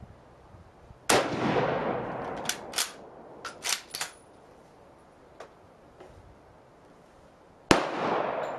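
Two shots from a 1941 Mosin-Nagant bolt-action rifle firing 7.62x54R, about six and a half seconds apart, each ringing on and dying away over a second or so. Between them, a few short metallic clicks as the bolt is worked to eject the spent case and chamber the next round.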